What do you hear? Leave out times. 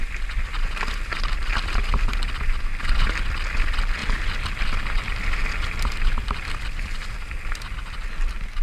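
Mountain bike descending a loose gravel trail at speed: tyres crunching over stones and leaf litter, with wind rumbling on the microphone and scattered sharp knocks and rattles from the bike.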